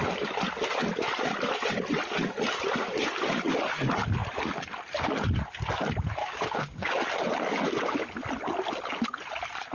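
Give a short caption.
Water splashing irregularly as a hand swishes a plastic toy bulldozer back and forth through running muddy water, washing thick mud off it.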